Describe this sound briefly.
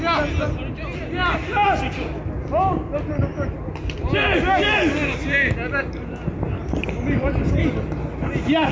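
Shouts and calls of players across a football pitch, with a few dull thuds of the ball being kicked.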